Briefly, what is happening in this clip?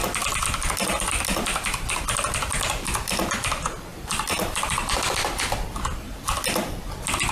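Continuous typing on a Razer BlackWidow V3 mechanical keyboard with Razer Green clicky switches: a rapid stream of sharp key clicks, broken by a few short pauses.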